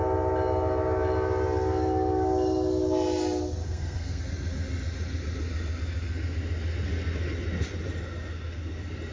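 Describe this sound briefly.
Amtrak passenger train passing slowly under a speed restriction.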